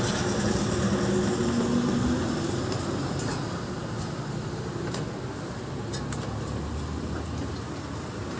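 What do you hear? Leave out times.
Street traffic: passing motor vehicles.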